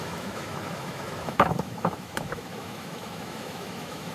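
Four sharp knocks in quick succession about halfway in, over a steady background noise.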